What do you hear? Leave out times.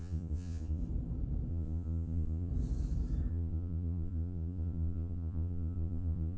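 Washworld Razor touchless in-bay car wash at work, heard from inside the vehicle's cabin: a steady low rumble, with short hisses of spray on the body now and then.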